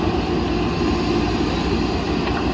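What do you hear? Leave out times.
Diesel engine of a JCB backhoe loader running steadily under load as its backhoe arm digs soil.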